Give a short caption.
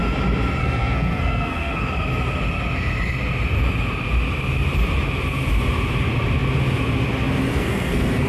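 Washington Metro subway train running.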